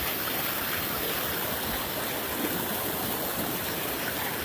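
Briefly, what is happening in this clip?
Muddy floodwater rushing and churning past a bank, a steady noise of fast-flowing water.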